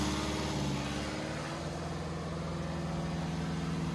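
Kubota M1-85 tractor's diesel engine running steadily, its low rumble easing slightly about a second in.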